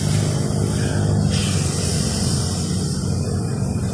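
Water jet from a nozzle on a stand, driven by a submersible water pump, spraying in a steady rush, over a steady low hum.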